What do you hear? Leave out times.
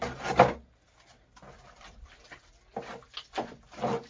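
Irregular knocks and scrapes.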